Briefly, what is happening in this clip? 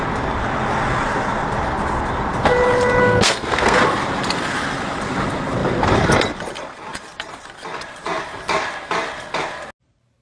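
Road and engine noise inside a moving car.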